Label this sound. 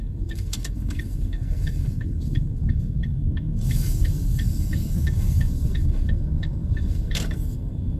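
turn signal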